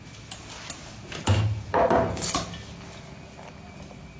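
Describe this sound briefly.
A spoon clinking and scraping against a steel bowl and a clay pot as cooked basmati rice is scooped out and layered in. The sound comes as a few short clusters of clinks and scrapes, with single knocks in between.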